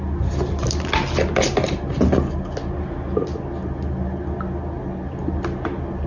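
Sharp plastic clicks and rattles from handling a fabric-softener bottle and its dosing cap at a washing machine's detergent drawer, loudest in a cluster about a half to two and a half seconds in, then a few scattered ticks, over a steady low hum.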